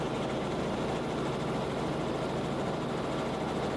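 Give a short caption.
Helicopter in flight heard from inside the cabin: the engine and rotor make a steady, unchanging drone.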